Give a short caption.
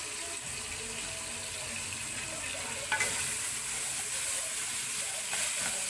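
Pork pieces sizzling in hot oil in an aluminium pressure-cooker pot.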